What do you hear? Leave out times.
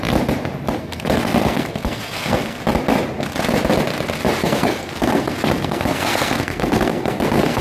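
Aerial fireworks bursting overhead amid a dense, continuous crackle of firecrackers, with clusters of louder bangs.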